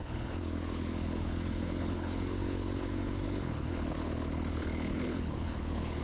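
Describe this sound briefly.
Honda CRF300RX enduro motorcycle's single-cylinder four-stroke engine being ridden.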